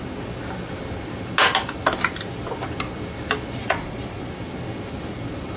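Small hard clicks and taps of a plastic cavity cover plate and screwdriver being handled against the back of an electric guitar's body as the plate is tried in place. There is one sharp click about a second in, then a handful of lighter ticks over the next two seconds.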